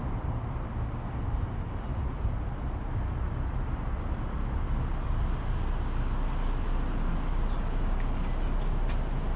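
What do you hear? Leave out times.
Car engine idling, a steady low rumble, heard from inside the car.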